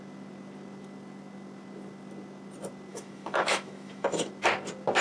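Tools and small parts being handled on a wooden workbench: a low steady hum, then from about three and a half seconds in a handful of sharp clacks and clatters as things are picked up and set down.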